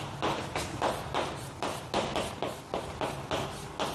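Chalk writing on a blackboard: a faint, rapid run of short taps and scrapes, about three to four strokes a second.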